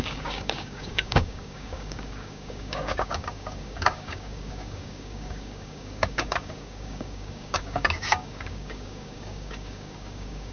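Handling of a CB radio's case as it is taken apart: scattered clicks, taps and short scrapes as the set is turned over and its cover is lifted off, in several small clusters.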